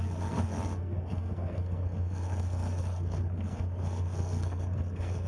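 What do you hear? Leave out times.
Sportfishing boat's engine running with a steady low hum.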